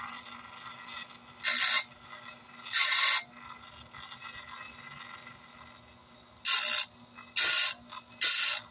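Chicago Electric circular saw blade sharpener's motor running with a steady hum while its grinding wheel for carbide tips is touched to the saw's teeth five times, each a brief hissing grind about half a second long.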